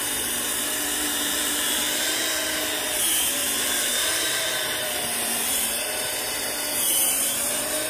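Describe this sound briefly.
EGO PH1400 cordless multi-head tool driving its BBA2100 rotating bristle brush through fluffy snow.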